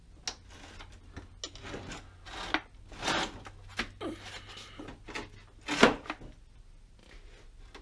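A cast-iron lathe apron being rolled over on the steel rods run through it: a series of metal clunks, knocks and scrapes, the loudest knock about five and a half seconds in.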